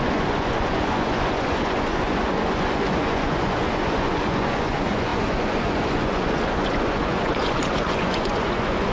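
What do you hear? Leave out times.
Steady rush of a flowing mountain stream.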